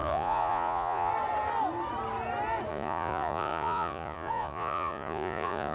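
Crowd of spectators around a boxing ring shouting, many voices calling out over one another without a break.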